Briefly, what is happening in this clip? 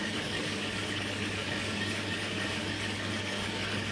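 Hydraulic rock saw running in a tunnel: a loud, steady cutting noise.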